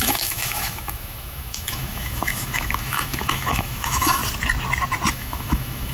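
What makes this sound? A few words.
plastic packaging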